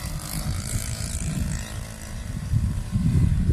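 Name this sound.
model airplane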